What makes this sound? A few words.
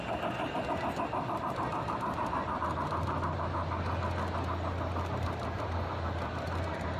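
model train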